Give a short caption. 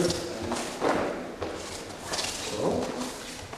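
Bare feet shuffling and thudding on a training mat, several separate steps and landings, with a few short, indistinct voice sounds between them.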